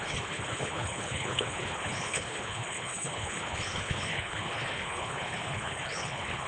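Steady outdoor ambience with a high, steady insect drone, a faint rising chirp repeating every couple of seconds, and a few faint knocks.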